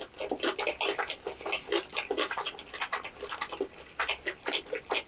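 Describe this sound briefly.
Two people eating Korean snack food: wet chewing, smacking and biting into sauce-coated tteokbokki rice cakes, fried snacks and kimbap, with many short irregular clicks and smacks.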